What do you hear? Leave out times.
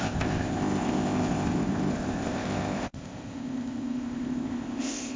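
Autocar ACX garbage truck with a Heil Freedom body and Curotto-Can arm: the engine revs up to drive the hydraulics while the arm lifts a trash cart and slams it against the hopper to empty it.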